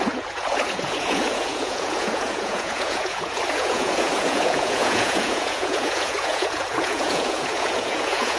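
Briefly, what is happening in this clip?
Shallow seawater sloshing and splashing around feet wading over slippery submerged rocks, with small waves washing against the rocky shore.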